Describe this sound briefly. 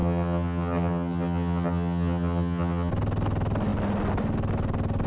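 2002 Buell Blast's single-cylinder 500 cc thumper engine, bored and high-compression, breathing through a large aftermarket exhaust. It runs steadily at cruising speed.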